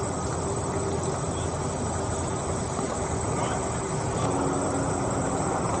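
A steady high-pitched insect chorus that holds one unbroken tone throughout, over low outdoor background noise.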